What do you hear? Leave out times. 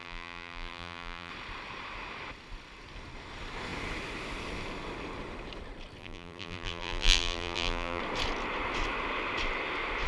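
Surf breaking and washing up a pebble beach, the noise swelling and fading with each wave, with wind on the microphone. A few sharp clicks stand out.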